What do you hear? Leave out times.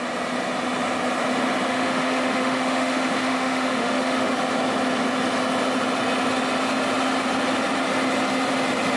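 Diesel engine of a loaded Mitsubishi Fuso logging truck running steadily.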